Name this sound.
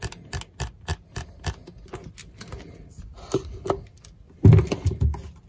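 camera dial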